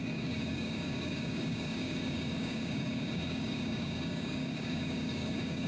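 Yakovlev Yak-42D's Lotarev D-36 turbofan running steadily in flight, heard inside the cabin beside the rear-mounted engine: a steady high whine over a deep rumble.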